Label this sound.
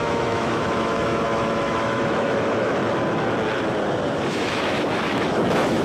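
aircraft engine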